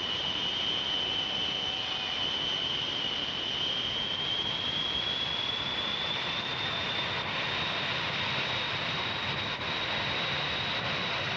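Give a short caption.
The Shockwave jet truck's three jet engines running at the line with afterburners lit.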